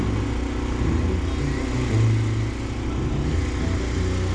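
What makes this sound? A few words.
engine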